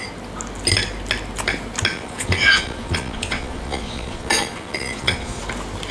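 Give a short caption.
Metal spoon and fork clinking against a ceramic plate as food is cut and scooped.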